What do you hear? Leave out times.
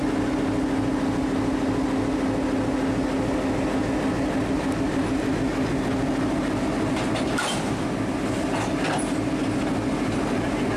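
Diesel-electric locomotive engine droning steadily as the locomotive moves slowly along the track, growing louder as it comes close.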